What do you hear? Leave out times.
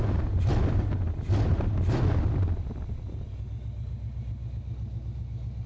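1984 Chevrolet pickup's V8 idling steadily with the radiator cap off, warming up so the antifreeze circulates.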